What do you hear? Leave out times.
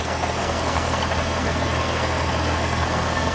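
A 2017 Jaguar F-Type's 3.0-litre supercharged V6 idling steadily, heard with the hood open.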